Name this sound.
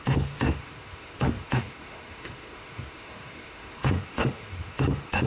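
hammer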